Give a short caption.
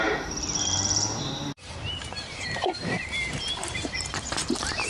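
A cow mooing.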